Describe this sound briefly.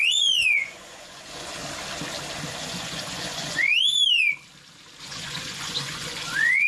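Steady running water.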